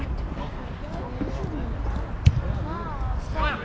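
Voices calling out across an outdoor football pitch during play, with one sharp knock, like a ball being struck, about two and a half seconds in.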